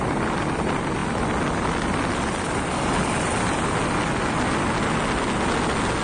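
Steady rush of wind and road noise from riding along on a moving vehicle, with a constant low rumble and no break.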